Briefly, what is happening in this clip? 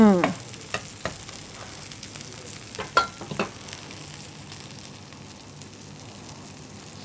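An egg omelette with onions and vegetables sizzles steadily in a frying pan on a gas burner. A metal slotted spatula clicks and scrapes against the pan as the omelette is worked loose from the bottom.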